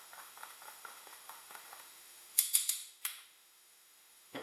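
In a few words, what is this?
spoon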